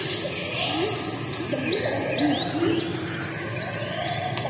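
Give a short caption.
Several birds chirping and calling at once, a busy chorus of overlapping short whistles and falling chirps.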